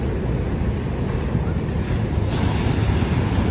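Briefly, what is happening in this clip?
Heavy storm surf breaking on a beach, a steady rush of waves, with wind rumbling on the microphone.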